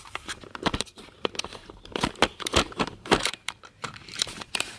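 Irregular rustling and crinkling with many sharp little clicks: handling noise close to the microphone.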